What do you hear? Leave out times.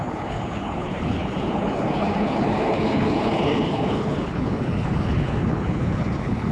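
Distant drone of small vintage propeller planes, Boeing Stearman biplanes and a De Havilland Chipmunk, flying in formation.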